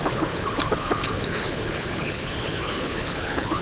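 Domestic chickens clucking in short calls, with a few sharp clicks of chopsticks against bowls.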